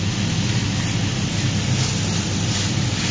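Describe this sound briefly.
Chicken tocino frying in a nonstick pan: a steady sizzling hiss over a steady low hum.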